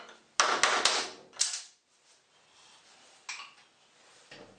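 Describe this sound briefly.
Steel bar clamps being slid and tightened on a wooden cabinet.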